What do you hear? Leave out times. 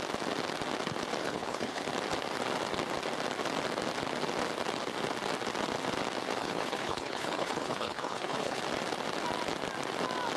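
Steady rain falling, an even, dense hiss that does not let up.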